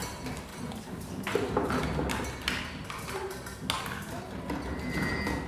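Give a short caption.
Sparse, irregular taps, clicks and light pings from small objects and drinking glasses being handled and struck, played as sounds in an ensemble piece.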